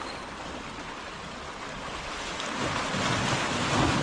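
Wind buffeting the microphone over sea waves washing against the shore: a steady rushing that swells about three seconds in.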